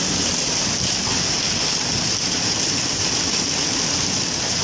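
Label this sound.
rain and hail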